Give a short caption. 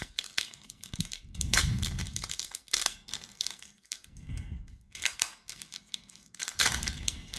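Wrapper of a Panini Prestige 2023 football card pack crinkling and tearing as it is opened by hand, in irregular bursts of crackle with some handling bumps.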